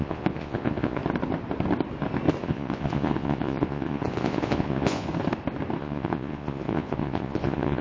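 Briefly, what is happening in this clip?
Fireworks display: a continuous barrage of rapid bangs and crackling from bursting shells.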